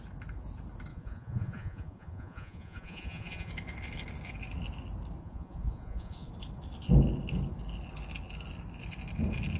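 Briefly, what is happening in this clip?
Gearbox oil trickling and dripping in a thin stream into a plastic drain pan already part-filled with oil, giving a run of small irregular drips and splashes over a low rumble.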